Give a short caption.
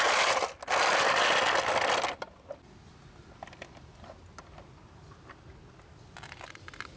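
Toy vehicles' plastic wheels rolling over rough asphalt.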